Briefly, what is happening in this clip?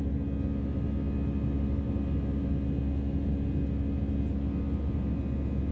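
Inside the cabin of an Airbus A319-112 climbing after takeoff.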